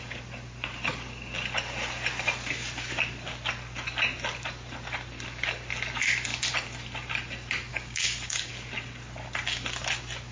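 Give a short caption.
Close-miked chewing of sauce-coated boiled seafood, with many small wet clicks from the mouth and from fingers pulling the meat apart and dipping it in sauce. A low steady hum runs underneath.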